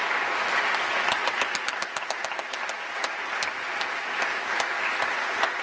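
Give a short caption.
Large audience applauding: it breaks out all at once and keeps up steadily as thick clapping.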